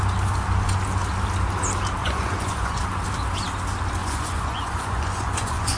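German Shorthaired Pointer puppy wrestling and tugging at a large plush teddy bear on bare ground: scuffling with scattered light clicks over a steady low hum, and a few faint short high chirps. One sharper tap near the end.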